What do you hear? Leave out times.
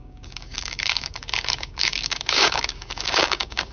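A foil Yu-Gi-Oh booster pack wrapper being torn open and crinkled.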